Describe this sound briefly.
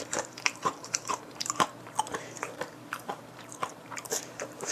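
Close-up crunchy chewing of spicy coated peanuts.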